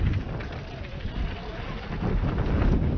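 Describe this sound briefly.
Wind buffeting a helmet camera's microphone on a fast mountain-bike descent, with tyre noise on dirt and gravel and frequent short knocks and rattles as the bike runs over bumps.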